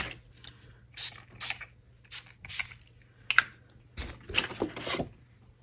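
Sheets of paper or cardstock being handled and slid about: a string of about ten short, separate paper rustles.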